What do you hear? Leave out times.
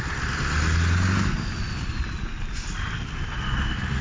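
Scania 143M 500's V8 diesel engine pulling away under load.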